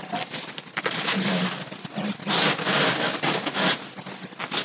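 Rustling and scraping of a cardboard shipping box and the yarn cakes inside as they are handled and lifted out. It comes in short irregular scuffs with small clicks, loudest between about two and a half and four seconds in.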